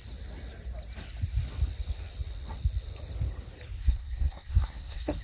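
Evening insect chorus: a steady, high-pitched, unbroken chirring. Low bumps of handling noise on the microphone come and go underneath.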